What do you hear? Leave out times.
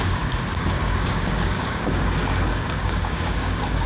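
Rabbits chewing cabbage leaves: faint, irregular crunching with small clicks and ticks.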